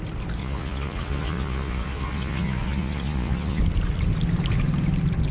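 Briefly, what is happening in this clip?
Floating-teapot tabletop water fountain: a steady stream of water pouring from the spout into the cup and basin below, trickling throughout. Low thumps and rumbles come and go over it.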